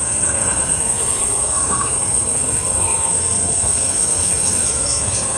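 Steady, high-pitched insect chorus buzzing without a break, over faint outdoor background noise.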